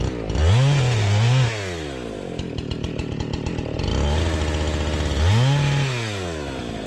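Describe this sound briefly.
Husqvarna two-stroke chainsaw bucking logs.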